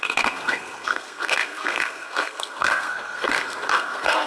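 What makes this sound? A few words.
chewing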